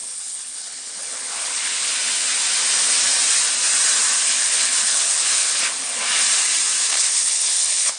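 Eastwood Versa Cut 60 plasma cutter torch hissing steadily as its arc cuts slowly through 1-inch square steel bar stock. The cut is a struggle at the limit of the machine. The hiss dips briefly near the end.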